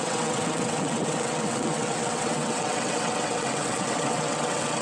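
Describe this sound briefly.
Deutz tractor's diesel engine running while it drags a tow-behind earth scoop through soil.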